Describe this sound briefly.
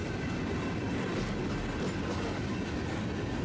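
Empty ethanol tank cars of a freight train rolling past close by: a steady, loud rumble of steel wheels with clickety-clack over the rail joints.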